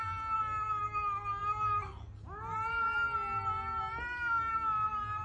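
A grey cat yowling at a rival cat in a quarrel: two long, drawn-out wails. The first ends about one and a half seconds in, and the second starts half a second later and breaks off about a second before the end.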